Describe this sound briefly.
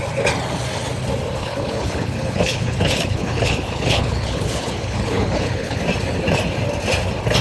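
Freight hopper wagons rolling past, wheels clicking and clattering on the rails, over a steady low drone from the 2TE10M diesel locomotive's two-stroke 10D100 engines working hard at the head of the train.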